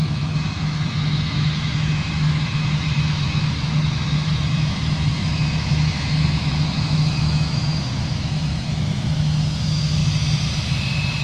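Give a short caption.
Airbus A319's IAE V2500 turbofan engines running at taxi idle: a steady high whine over a low hum, growing slowly louder as the jet taxis closer.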